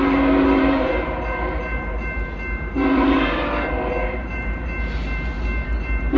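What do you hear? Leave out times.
Freight train's diesel locomotive air horn sounding a chord in six blasts.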